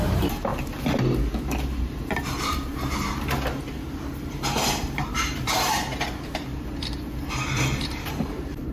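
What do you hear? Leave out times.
Tableware sounds: dishes and metal cutlery knocking and clinking at a table.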